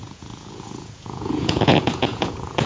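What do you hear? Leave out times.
Domestic cat purring quietly while being stroked, a sign of a relaxed, content cat.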